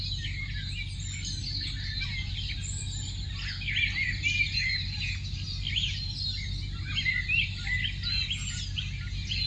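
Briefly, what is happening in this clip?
A chorus of small songbirds chirping and twittering continuously, many overlapping calls, over a steady low rumble.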